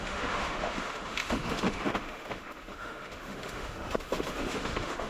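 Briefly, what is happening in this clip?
Wind buffeting the microphone over a steady rushing noise on the move, with a few sharp knocks.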